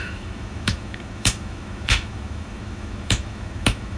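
About five short, sharp clicks close to the microphone at irregular intervals over a quiet room, with a brief soft rustle right at the start.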